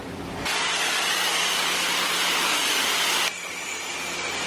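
Pressure-washer wand spraying water onto a car: a steady, loud hiss of spray over a low hum. The hiss jumps up about two-thirds of a second in and drops back somewhat around three and a half seconds.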